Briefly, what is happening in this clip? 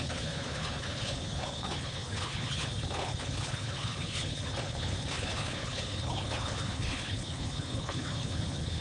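Metal strainer clinking, tapping and scraping against a large wok as fried shallots are scooped out of hot oil, with two sharper knocks early on, over a steady low rumble.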